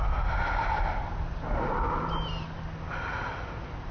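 A woman breathing hard and audibly, close to the microphone: about three long breaths in and out while exerting herself in seated leg lifts.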